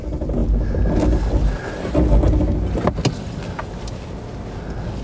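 Lexus GX 460's 4.6-litre V8 engine running as the SUV ploughs through deep snow, with a heavy low rumble that is strongest in the first three seconds and a few sharp knocks about three seconds in. The tyres are slipping for want of traction.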